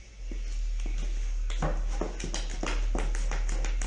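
Wooden spoon beating thick cake batter in a stainless steel bowl. From about two seconds in it makes a quick run of knocks and scrapes against the bowl, over a steady low hum.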